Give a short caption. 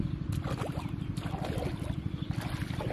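A small engine runs steadily with a fast, even low chugging throughout, while water sloshes and splashes as a person wades through shallow water pushing a plastic tub.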